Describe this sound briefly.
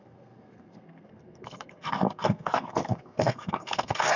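Clear plastic wrapping being cut, torn off a trading-card box and crumpled by hand: two long spells of dense crinkling and crackling, with sharp clicks and taps from handling the box early on.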